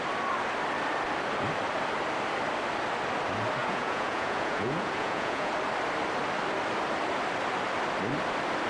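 Steady, even hiss of room and recording noise, with faint off-mic speech a few times, an audience member answering from a distance.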